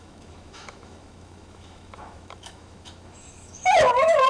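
A dog giving a loud, high-pitched yelping bark about four seconds in, after a quiet stretch with only a few faint clicks.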